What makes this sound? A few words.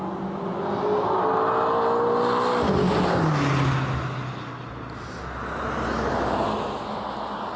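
car exhaust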